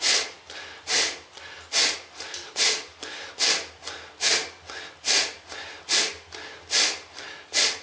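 A man's sharp, forceful exhalations through the nose, each pushed out by pulling the stomach in, repeated in an even rhythm: about eleven puffs, a little under one a second. This is a pumping breathing exercise from Kalaripayattu.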